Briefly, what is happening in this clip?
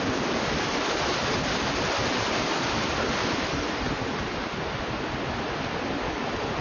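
Steady rushing of a mountain stream.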